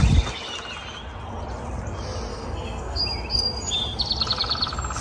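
Small birds chirping, with a quick rapid trill about two-thirds of the way in. Two low thumps, one at the start and one near the end, are the loudest sounds.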